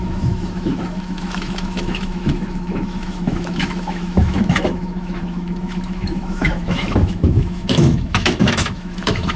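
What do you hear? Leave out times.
Honda outboard motor running steadily at low speed.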